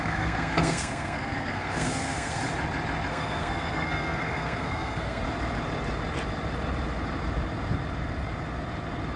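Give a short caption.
Diesel engine of a Freightliner M2 106 utility truck running.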